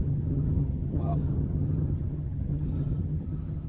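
Wind buffeting the microphone, a loud, steady low rumble.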